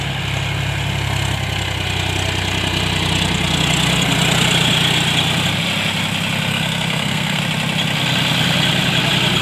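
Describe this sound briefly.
John Deere 5045 D tractor's diesel engine running steadily under load as it drags a spring-tine cultivator through the soil.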